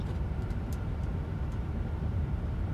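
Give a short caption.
Steady low rumble of a bus's idling engine heard from inside the cabin while it stands still, with a few irregular light clicks scattered through.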